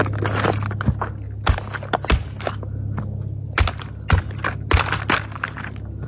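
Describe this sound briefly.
Toy Grave Digger monster truck being crushed: a series of about seven sharp cracks and snaps of breaking plastic.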